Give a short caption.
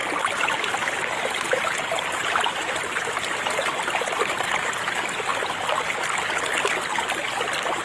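River water flowing: a steady, babbling rush of water with many small splashes.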